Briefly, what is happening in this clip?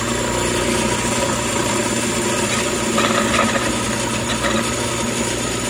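A power tool's motor running steadily.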